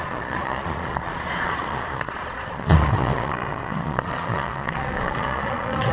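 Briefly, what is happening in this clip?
Ice hockey play in an arena: skate blades scraping the ice and sticks and puck clicking.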